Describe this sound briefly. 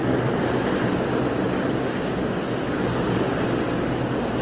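De Havilland Canada Dash 7's four turboprop engines running, a steady propeller drone with a low hum.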